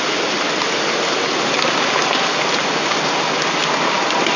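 Steady rain falling on wet ground: an even hiss with scattered small drop ticks and one sharper tick near the end.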